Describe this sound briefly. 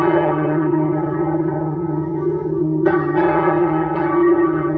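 Church bells swinging in full peal inside the belfry, heard close up from above.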